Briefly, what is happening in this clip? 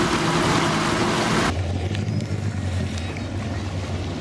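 Motorboat engine running at speed with water rushing past the hull.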